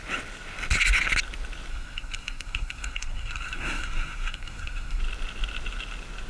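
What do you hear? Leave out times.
Bicycle ridden over a rough woodland path, heard from a camera on the bike.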